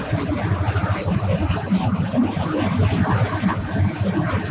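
Meat stew simmering and sizzling in a frying pan, with a wooden spoon scraping and knocking through it as it is stirred.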